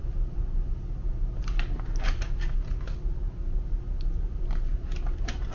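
Plastic sheet-protector pages of a ring binder being turned by hand, crinkling and clicking in two bouts, over a low steady hum.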